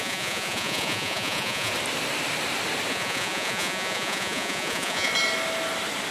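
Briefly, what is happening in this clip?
Mountain waterfall pouring over rocks: a steady, loud rush of falling water.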